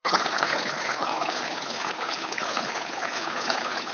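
Brown-sugar braising sauce bubbling hard around climbing perch in a pot: a steady crackle of many small pops.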